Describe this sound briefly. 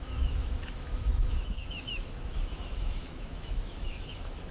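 An insect buzzing steadily among small birds chirping in quick, high clusters, over a gusty rumble of wind on the microphone.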